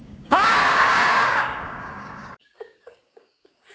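The screaming-marmot meme sound: one long, loud 'aaah' scream that begins suddenly about half a second in, sweeping up in pitch at the start, holds for about a second, then fades and cuts off abruptly.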